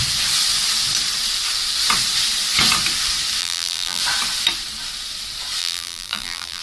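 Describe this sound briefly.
Chopped tomatoes and onions sizzling in hot oil in a frying pan as the tempering base cooks, with a metal spoon stirring and scraping against the pan now and then.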